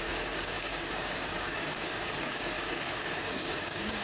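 Tap water running steadily onto hands and small Chinese onion bulbs being rinsed in a stainless steel bowl.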